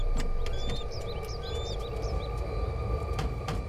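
A steady low rumble with short, high bird-like chirps over it and a few sharp clicks.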